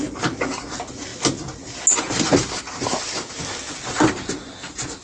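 Hands working around a plastic vehicle heater box: scattered light clicks, knocks and rustling, with a sharp click about one and a half seconds in and a knock a couple of seconds later.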